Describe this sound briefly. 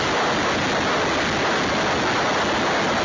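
Steady rushing wind noise on the microphone of a camera mounted on a motorcycle moving at road speed.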